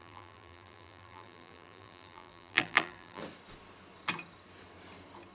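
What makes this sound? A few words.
handling clicks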